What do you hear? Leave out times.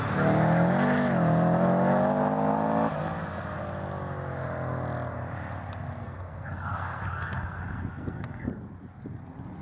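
Subaru Impreza WRX's turbocharged flat-four engine revving hard and falling back again and again as the car is thrown between cones on an autocross course, with tyres squealing at times.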